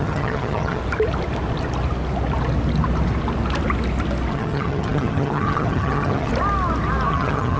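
Wild forest birds calling: short arching notes given in quick series, busiest in the second half, over a steady low rumble of ambient noise. A single sharp tick about a second in.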